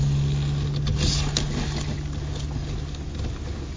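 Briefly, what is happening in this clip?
Car driving, heard from inside the cabin.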